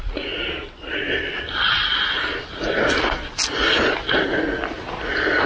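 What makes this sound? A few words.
footsteps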